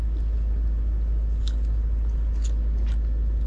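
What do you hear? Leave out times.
Steady low rumble of wind buffeting the camera microphone.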